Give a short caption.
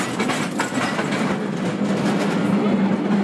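San Francisco cable car riding along its rails: a steady low drone with frequent rattles and clicks from the moving car.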